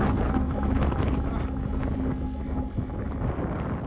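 Wind buffeting the microphone: a loud, dense low rumble, with a faint steady hum underneath.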